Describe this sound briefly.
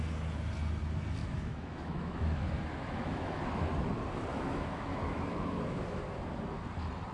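Road traffic on a busy city avenue.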